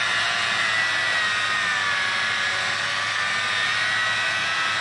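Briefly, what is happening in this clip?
Electric rotary polisher spinning an 8-inch foam compounding pad against painted bodywork.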